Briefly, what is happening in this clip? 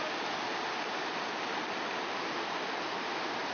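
Rushing whitewater of a river standing wave.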